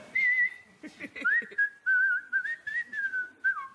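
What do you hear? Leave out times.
A person whistling a tune, one clear line of notes stepping and sliding up and down.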